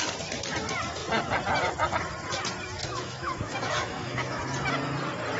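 A flock of chickens and chicks calling as they are fed pieces of dough: many short, quick chirps and peeps, with a few sharp clicks among them.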